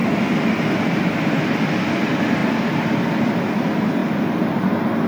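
Steady hiss and hum inside a Montreal Metro Azur train car at a station stop, with no distinct clunks or tones standing out.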